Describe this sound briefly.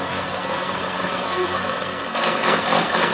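Hand chisel cutting into a square wooden blank spinning on a wood lathe, rough-turning it round: a rattling scrape that pulses in rapid repeated strokes as the tool bites, with a steady hum from the running lathe beneath.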